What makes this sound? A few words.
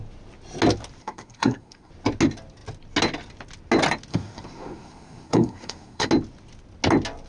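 hand tool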